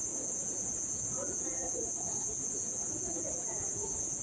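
Crickets chirping steadily, a constant high-pitched trill, with faint scratching of a marker writing on a whiteboard.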